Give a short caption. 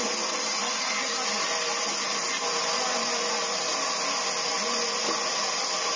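Large vertical band saw of a sawmill running, a loud steady whir with a strong hiss, as a squared log is fed along its blade.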